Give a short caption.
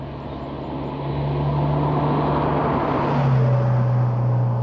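Car engine running while driving, heard from inside the cabin.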